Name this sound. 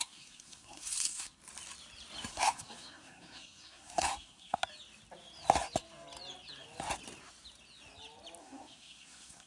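cleaver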